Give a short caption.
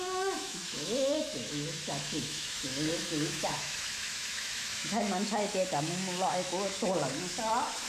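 Steady sizzling of food frying in a hot pan.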